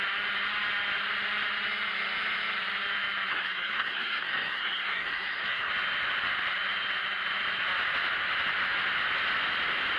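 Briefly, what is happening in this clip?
Small multirotor drone's electric motors and propellers heard from its own onboard camera: a loud, steady high whine of several close pitches that waver slightly as the motor speeds adjust, over a low hum.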